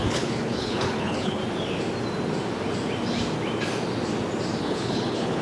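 Hunter Infiniti ceiling fan running steadily on its high setting, a continuous rush of air and motor noise. Birds chirp now and then in the background.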